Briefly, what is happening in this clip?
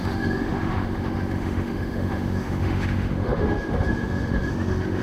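Motorcycle engine running steadily at cruising speed, heard from on the moving bike.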